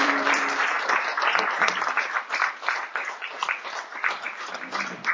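Audience applauding: dense clapping that thins out into scattered claps and fades towards the end.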